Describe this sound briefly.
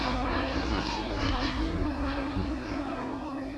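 Engine of a radio-controlled Ju 87 Stuka scale model plane droning steadily at constant throttle as it flies past overhead.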